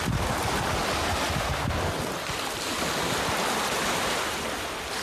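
Small sea waves washing onto the shore in a steady hiss, with wind buffeting the microphone in low gusts during the first two seconds.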